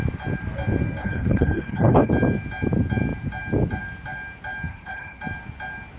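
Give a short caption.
Level-crossing warning bells ringing without a break in a fast, steady repeating ring while a train approaches. Louder low rumbles swell and fade several times over the ringing.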